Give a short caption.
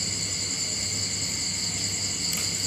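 Night insects chirping steadily in a high-pitched chorus.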